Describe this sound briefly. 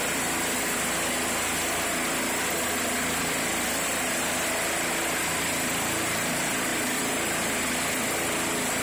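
Bell 206 helicopter's turboshaft engine and main rotor running steadily as it hovers low and settles onto a wheeled landing dolly, with a steady high-pitched turbine whine.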